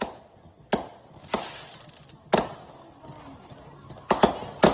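Fireworks going off: about seven sharp bangs at uneven intervals, each trailing off in a short echo, with a quick pair near the end.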